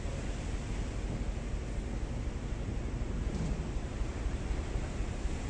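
Strong wind and big waves rushing past a ship at sea: a steady loud roar of wind and surf, with wind buffeting the microphone.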